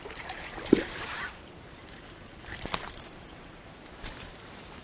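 Handling noise while a small caught fish is unhooked and held: a soft thump about a second in, then a few faint clicks.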